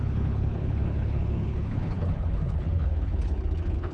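U445 DT 4x4 tractor's diesel engine running loud and steady, heard from inside the cab, its low note shifting about halfway through.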